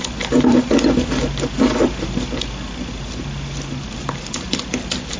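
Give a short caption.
A small spatula stirring a thick egg-white paste in a glass bowl: irregular light clicks and taps against the glass with soft scraping.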